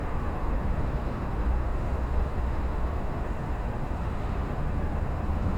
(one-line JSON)
{"title": "Binckhorst, Den Haag - Little Bird", "date": "2012-02-06 18:59:00", "description": "A little bird practicing his diving skills in the cold water between several pieces of floating blocks of ice.\nRecorded using a Senheiser ME66, Edirol R-44 and Rycote suspension & windshield kit.", "latitude": "52.06", "longitude": "4.34", "altitude": "1", "timezone": "Europe/Amsterdam"}